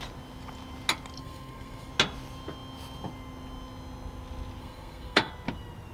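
Lippert electric leveling jack motor running with a steady hum, broken by a handful of sharp clicks; the lowest part of the hum stops with a click about three seconds in.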